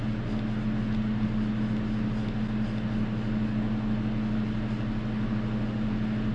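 Steady low machine hum with an even hiss underneath, unchanging throughout.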